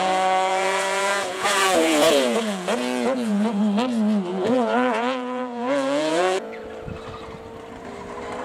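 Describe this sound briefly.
Several competition cars on a hillclimb in turn, engines revving hard, the pitch climbing and dropping with each gearshift and lift.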